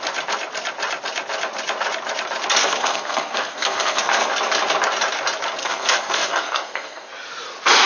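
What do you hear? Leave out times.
A hand tool working steel.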